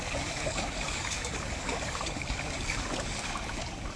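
Shallow river water flowing and lapping close by, with many small gurgles and splashes over a steady low rumble.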